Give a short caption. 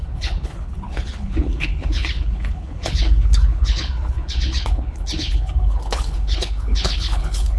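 Close-miked eating sounds of two people chewing fried momos and Maggi noodles: an irregular, steady run of short crunches, lip smacks and mouth clicks.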